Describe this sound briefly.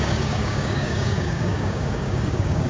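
Steady low engine rumble of a motor vehicle.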